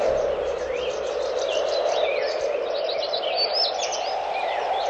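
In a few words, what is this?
birds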